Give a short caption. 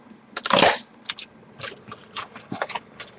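Hands unwrapping a shrink-wrapped box of 2014 Topps Museum Collection baseball cards, opening the cardboard box and setting the packs down on the table: an irregular run of plastic crackles, rustles and clicks.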